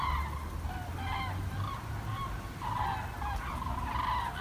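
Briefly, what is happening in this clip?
A large flock of common cranes calling as they fly over in formation: many overlapping trumpeting calls at once, a continuous chorus, with a faint low rumble underneath.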